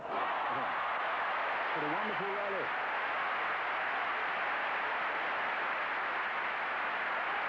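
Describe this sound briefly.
Tennis balls struck by rackets on a grass court.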